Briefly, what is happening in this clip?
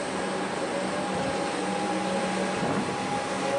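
Comeng electric suburban train pulling away, its traction motors whining in several tones that rise slowly in pitch as it gathers speed, over the rolling noise of its wheels on the rails.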